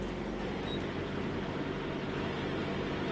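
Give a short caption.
Semi truck's diesel engine idling steadily.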